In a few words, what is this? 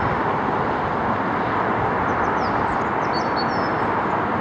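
bird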